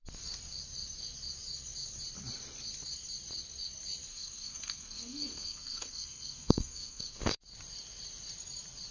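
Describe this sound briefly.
Crickets chirping in a steady, evenly pulsing high trill.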